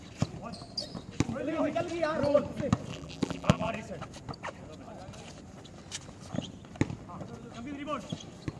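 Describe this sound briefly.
A basketball bouncing on an outdoor concrete court, heard as scattered sharp knocks.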